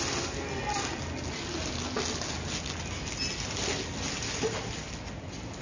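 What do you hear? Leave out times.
General shop ambience: a steady noisy murmur with scattered light clicks and knocks from handling and shoppers.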